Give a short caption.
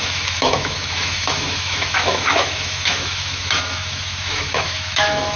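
A metal spatula scraping and clanking against a steel wok as noodles and squid are stir-fried.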